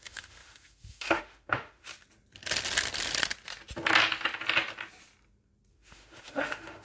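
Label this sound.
playing cards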